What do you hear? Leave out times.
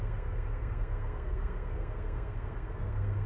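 A 1967 Chevrolet pickup truck driving along, its engine and road noise making a steady low rumble inside the cab, with a brief swell in the rumble late on.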